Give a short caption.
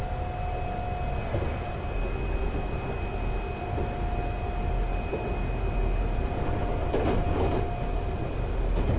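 Semboku 7020 series electric train running, heard from above the bogie of a motor car. A traction-motor whine from its Hitachi two-level IGBT VVVF drive sits over steady wheel-and-rail rumble and clatter at rail joints.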